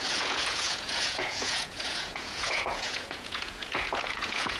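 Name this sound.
hand saw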